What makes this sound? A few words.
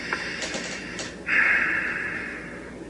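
tap water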